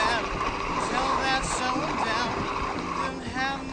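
Spinning reel being cranked while a fish is played on a bent rod, with faint, indistinct voices in the background.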